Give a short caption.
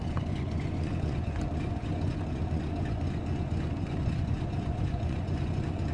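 1968 Cadillac DeVille's 472 cubic-inch V8 idling steadily, heard at the tailpipe.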